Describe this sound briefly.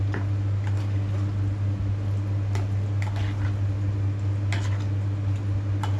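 Wet squishing of dressed black fungus (wood ear mushroom) salad being tossed by spoon and hand in a plastic bowl.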